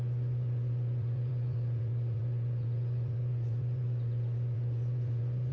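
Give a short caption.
A steady low mechanical hum, unchanging in pitch and level, like a motor or engine running.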